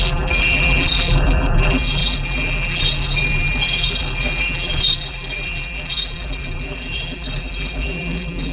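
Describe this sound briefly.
Wind chimes ringing.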